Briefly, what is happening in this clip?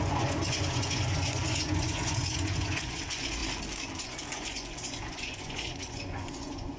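Pellet burner of a wood-pellet combi boiler running.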